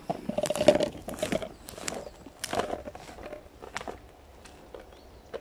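Footsteps through grass and pine needles on a forest floor, close by at first, then fainter as the walker moves away, about one step every half second.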